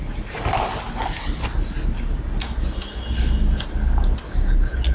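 A steady low hum with several short high-pitched chirps and a few sharp clicks.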